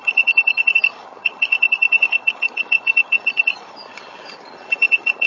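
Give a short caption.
Handheld metal-detecting pinpointer probe beeping in the dug hole.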